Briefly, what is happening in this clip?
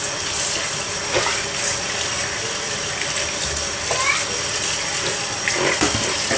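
Kitchen tap running a steady stream onto chopped leafy greens in a plastic colander, splashing through them as they are stirred with a wooden spoon. Scattered light knocks.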